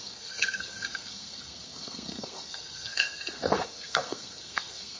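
A man sipping and swallowing fizzy homemade spruce-needle soda from a glass: soft gulps and small mouth clicks, most of them around three to four seconds in.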